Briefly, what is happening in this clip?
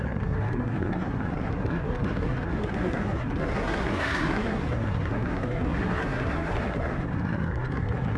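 Rushing airflow buffeting the onboard camera's microphone of an RC glider in flight, a steady loud roar with no motor tone, swelling briefly a few times as the air gusts over it.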